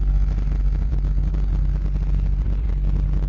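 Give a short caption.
RE Audio XXX 15-inch subwoofer in a ported box tuned to 32 Hz, playing loud, sustained deep bass notes with a stack of overtones.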